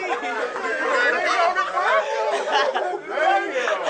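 Loud, overlapping chatter of several men's voices talking and calling out over one another.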